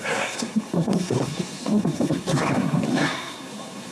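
A person's voice, indistinct and in short irregular bursts, with a few sharp knocks among them.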